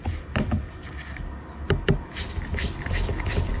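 Flat-blade screwdriver clicking against and turning small screws into the body of an outboard fuel lift pump: a few sharp clicks in the first two seconds, then a run of small rapid ticks.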